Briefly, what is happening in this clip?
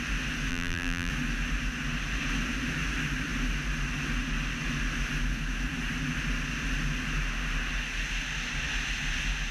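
Steady rush of airflow over an Evektor EV-97 Eurostar microlight gliding with its engine stopped after an engine failure, so no engine is heard.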